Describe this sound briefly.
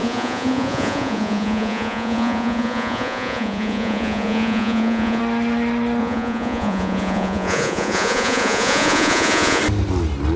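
Mazda RX-7 Turbo II drag car: its engine is held at high revs, wavering, while staging.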